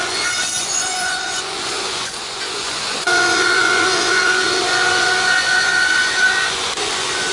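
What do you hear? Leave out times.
A power saw running and cutting wood. Its motor whine sags in pitch under the cut and recovers, again and again.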